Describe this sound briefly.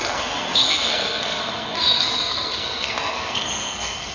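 Badminton rally: sharp strikes of rackets on the shuttlecock and players' footsteps on the court, with short high-pitched shoe squeaks on the court mat, echoing in a large hall.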